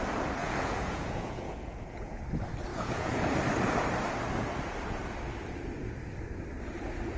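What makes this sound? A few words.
ocean waves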